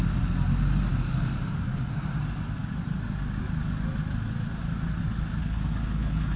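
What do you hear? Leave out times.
Motor traffic: a steady low engine rumble of cars.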